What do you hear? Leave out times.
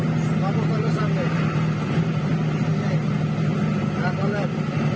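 Coach engine running steadily at highway speed, heard from inside the moving bus: a deep, even drone over tyre and road noise.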